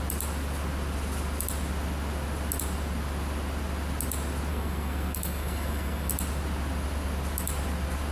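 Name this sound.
computer mouse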